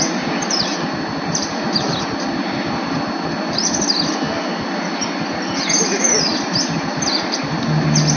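Barely audible electric servo actuators of a three-axis motion base playing back a ride profile: short high-pitched whines, mostly falling in pitch, as the motors change speed, over a steady high tone.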